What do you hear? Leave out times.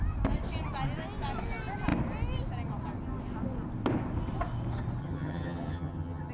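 Aerial fireworks shells bursting overhead.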